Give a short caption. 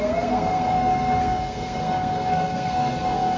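Stepper motors of a 3D-printed Thor robot arm whining as the arm swings.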